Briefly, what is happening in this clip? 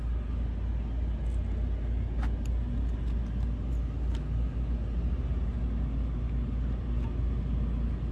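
Semi truck's diesel engine idling with a steady low hum.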